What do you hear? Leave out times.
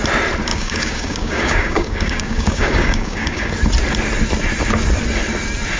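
Mountain bike rattling and knocking as it is ridden fast over a leaf-strewn dirt singletrack, with frequent sharp clacks from the frame and drivetrain over bumps and roots, and tyre noise in the leaves.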